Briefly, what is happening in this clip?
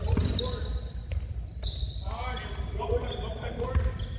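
A basketball game on a hardwood gym court: the ball bouncing repeatedly as it is dribbled, with players' voices calling out, all echoing in the large hall.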